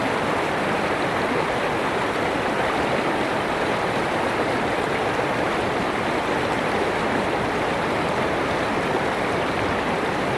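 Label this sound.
ambient noise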